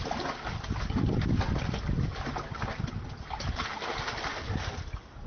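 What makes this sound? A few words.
water splashing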